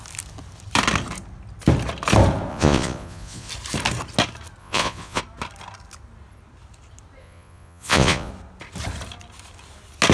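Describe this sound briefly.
Plastic DVD cases clacking and knocking against each other as they are handled and shifted by hand in a box.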